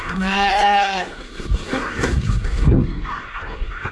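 A sheep bleats once, a steady call lasting about a second. It is followed by rustling and a sharp knock about three seconds in.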